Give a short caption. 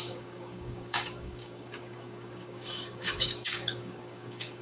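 Snow crab leg and shrimp shells cracking and snapping as they are broken apart and peeled by hand, with eating sounds between. The sound comes as scattered sharp clicks.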